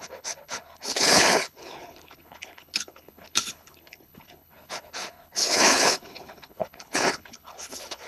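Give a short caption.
Close-up eating sounds played back sped up: quick chewing and mouth smacks of spicy Buldak noodles.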